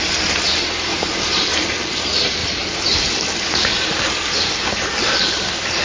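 Outdoor ambience: a steady hiss, with short high chirps repeating about twice a second from about one and a half seconds in.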